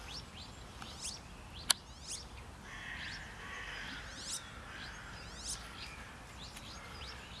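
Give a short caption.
Birds chirping and calling: many short, high calls overlapping, over a steady low rumble.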